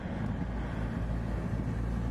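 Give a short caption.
Car engine idling, heard from inside the cabin, with a steady low hum and a wash of outside road noise, broken by a few light clicks and knocks.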